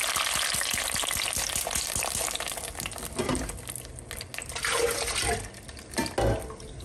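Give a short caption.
Blended tomato and guajillo chile sauce pouring and splashing through a metal mesh strainer into a clay pot.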